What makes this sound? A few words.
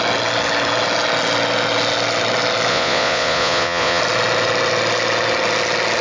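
tractor engine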